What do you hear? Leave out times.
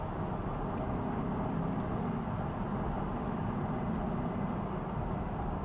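Steady low rumble of a car's engine and road noise while cruising, heard from inside the cabin.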